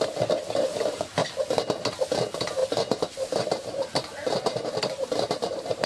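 A metal spatula stirring and scraping fried rice around a hot wok, about two to three scraping strokes a second with sharp clinks of metal on metal, over a steady sizzle of frying.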